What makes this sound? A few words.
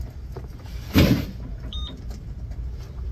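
cable tester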